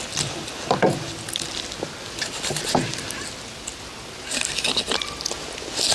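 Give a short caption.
A knife cutting into a raw lamb carcass.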